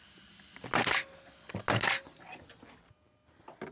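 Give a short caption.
Pneumatic 21-degree framing nailer driving nails into exterior trim.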